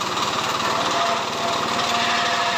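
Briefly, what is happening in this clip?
Small engine running steadily, driving the spinning stripping drum of an abaca decorticating machine.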